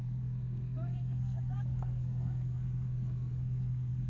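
A vehicle engine idling with a loud, steady low hum, with faint voices in the distance about a second in.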